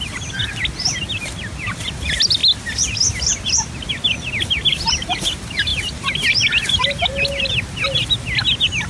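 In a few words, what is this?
grey francolin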